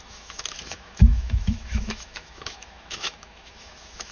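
Gloved hands handling trading cards and a cellophane card-pack wrapper: light crinkling and rustling, with a short cluster of dull thumps about a second in.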